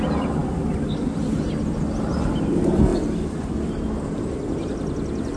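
Steady low buzzing of honeybees around an open hive, with a single sharp knock about two and a half seconds in.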